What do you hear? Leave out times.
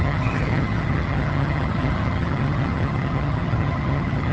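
Freight train cars rolling past steadily, with a deep rumble of wheels on the rails and a faint, steady high-pitched ring.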